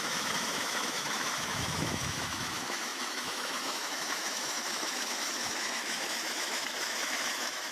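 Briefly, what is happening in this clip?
Steady, loud rush of water gushing from the 4-inch delivery pipe of a 5 hp Marquis irrigation pump and splashing into a flooded basin.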